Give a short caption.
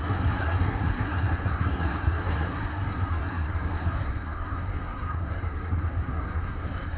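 Motorcycle cruising at road speed: a steady, deep wind rumble on the microphone over the bike's engine.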